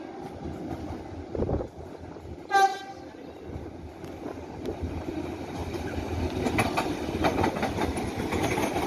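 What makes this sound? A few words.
train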